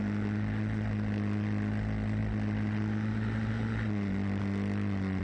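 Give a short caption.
Racing go-kart's single-cylinder Briggs & Stratton flathead four-stroke engine heard from onboard, running at high revs. Its pitch drops off as it slows for corners and climbs back on the straights.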